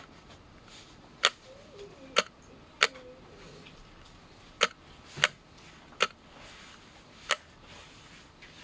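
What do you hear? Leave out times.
About eight sharp, short clicks or taps at irregular intervals, over a faint room hiss.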